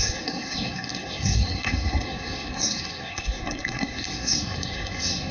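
A husky chewing a dried beef chew strip: a few sharp crunching clicks at irregular intervals, the loudest about two seconds in. Birds chirp faintly behind.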